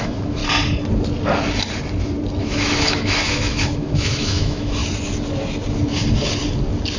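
A person puffing out short breaths and sniffling, her nose running from spicy food, with tissue and handling rustle. The breathy puffs come irregularly, about every half second.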